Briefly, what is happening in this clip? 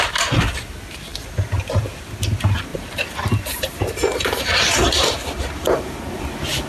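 Paper pages and the card cover of a spiral-bound book being turned and flipped over by hand, rustling in several bursts.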